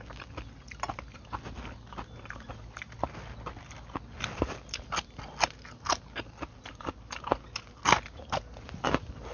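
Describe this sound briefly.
A man chewing mouthfuls of raw beef liver close to the microphone: many small irregular wet mouth clicks and smacks. A short rising sound.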